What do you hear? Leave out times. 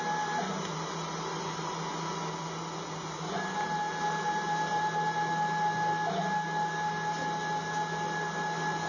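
Desktop CNC engraver running: a steady motor hum.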